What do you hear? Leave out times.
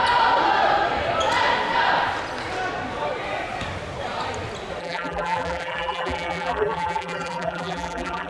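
A basketball being dribbled on a hardwood gym floor under a steady murmur of crowd and players' voices, all echoing in the gym.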